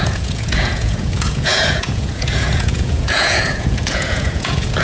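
A young woman breathing heavily in distress: a few audible gasping breaths about one every second and a half, the middle one loudest, over a low steady background with a few faint clicks.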